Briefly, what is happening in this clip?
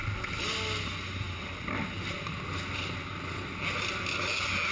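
Dirt bike engine revving up and down over and over, its pitch climbing and falling as it accelerates, shifts and backs off for the turns.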